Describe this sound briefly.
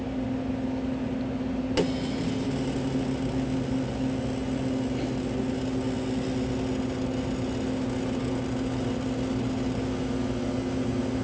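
A/C refrigerant recovery machine running steadily while it pulls the refrigerant out of a car air-conditioning system.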